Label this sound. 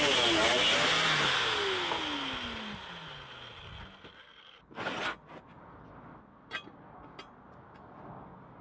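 angle grinder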